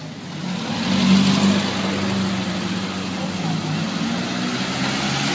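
A rally car's engine running as the car pulls up and drives past close by, louder about half a second in and again near the end as it passes.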